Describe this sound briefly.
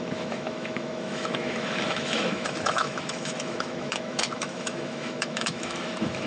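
Steady hum in the cockpit of a Pilatus PC-24 parked with its engines not yet started, over scattered clicks, knocks and rustles as the crew handle switches, seat belts, headsets and sunglasses.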